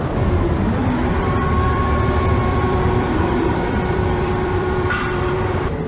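Steady hum of automated factory machinery with a whining tone, and a sharp click about five seconds in.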